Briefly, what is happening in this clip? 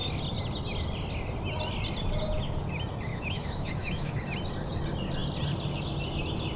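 A chorus of wild songbirds chirping and trilling continuously, several birds overlapping, over a low steady rumble.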